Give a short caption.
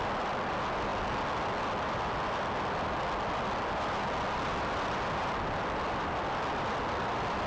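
Loud, steady rush of wind and electric motor and propeller noise, picked up by a camera riding on an F27C Striker RC flying wing in flight.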